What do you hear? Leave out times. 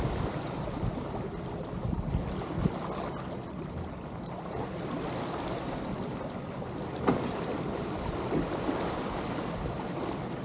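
Water rushing and lapping along the hulls of a sailing catamaran moving in light wind, with steady wind noise on the microphone and a couple of small knocks.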